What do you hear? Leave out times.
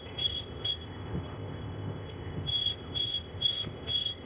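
Buzzer of a TSING pocket non-contact voltage tester beeping in a high pitch.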